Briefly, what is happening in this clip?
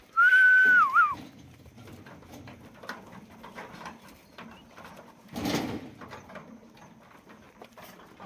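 Lambs moving about a pen, their hooves making scattered faint knocks and scuffs on wood and ground.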